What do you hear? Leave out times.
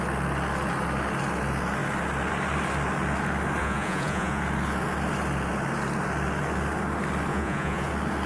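Two Mahindra Arjun 555 diesel tractors hitched in tandem, running steadily under heavy load as they pull one two-bottom mouldboard plough for deep ploughing.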